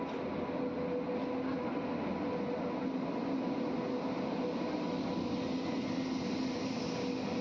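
Indian Railways express train arriving, its electric locomotive and coaches rolling past along the platform: a steady rumble of wheels on track with a constant hum running through it.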